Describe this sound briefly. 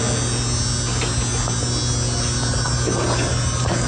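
Sunnen precision honing machine running, giving a steady electric hum.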